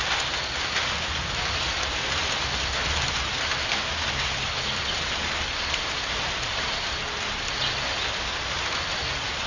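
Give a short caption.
Steady rain falling, an even patter, over a low rumble.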